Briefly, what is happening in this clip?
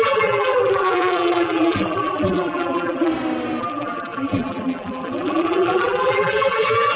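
1960s W.S. Darley Model 2T dual-tone civil defense siren, a 2 hp motor siren, wailing in two close tones.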